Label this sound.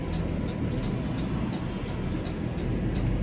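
bus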